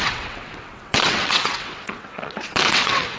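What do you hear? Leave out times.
Fireworks going off in a dense, irregular volley of bangs and crackles, some close and sharp, others more distant.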